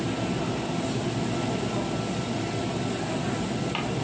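Steady rushing roar of air drawn through a Korean barbecue table's steel grill exhaust hood, with a faint steady whistle over it and a light tap near the end.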